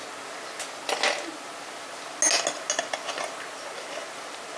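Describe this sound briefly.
Metal spoon clinking and scraping against a ceramic bowl and an ice cube.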